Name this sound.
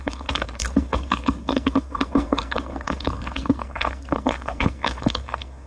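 chewing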